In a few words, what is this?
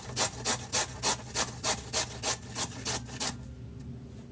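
grater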